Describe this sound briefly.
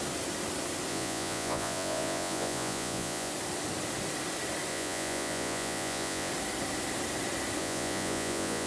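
Shafted screw compactor running under load: a steady, loud mechanical drone with a faint high whine.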